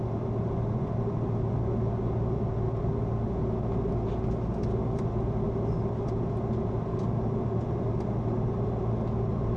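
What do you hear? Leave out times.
Steady cabin noise inside an Airbus A330-300 in its climb after takeoff: the drone of its Rolls-Royce Trent 700 engines at climb power and the rush of air past the fuselage, with a constant low hum underneath.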